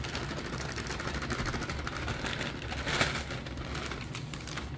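Clear plastic cake-mix bag rustling as it is handled and shaken over a foil pan while dry cake mix is spread by hand, with the loudest rustle about two and a half seconds in.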